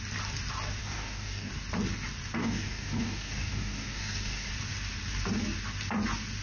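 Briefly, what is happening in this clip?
Chopped onions with chilli flakes and black pepper sizzling in olive oil and butter in a frying pan, being stirred with a wooden spatula. The spatula scrapes and knocks against the pan now and then over the steady sizzle.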